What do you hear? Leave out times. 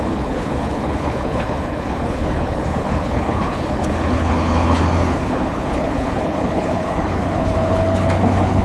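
Cabin running sound of a Sotetsu 10000 series electric train: steady wheel-and-rail rumble.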